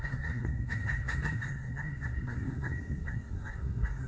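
Pileated woodpecker calling: a long run of short notes, several a second and unevenly spaced, each dropping slightly in pitch.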